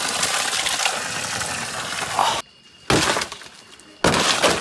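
Leaves and plant stems rustling as they are pushed and handled. Then two sharp snaps about a second apart, each dying away quickly, like stalks breaking.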